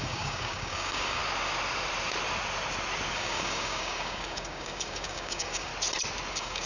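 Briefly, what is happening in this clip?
Footsteps and shoe scuffs on an outdoor hard tennis court.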